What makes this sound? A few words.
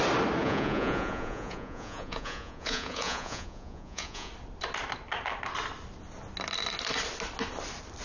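rifle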